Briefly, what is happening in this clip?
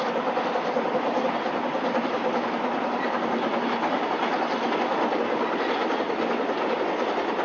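Narrow-gauge steam train running along the line, the locomotive and its coaches or wagons making a steady rumble and clatter.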